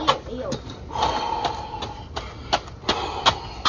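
A man breathing hard between pull-ups and push-ups in a weighted vest, with short sharp clicks throughout and voices in the background.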